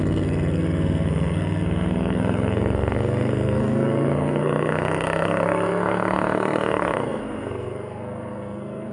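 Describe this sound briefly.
Ford F150's 5.4-litre V8 running through 2.25-inch true dual straight pipes with no mufflers.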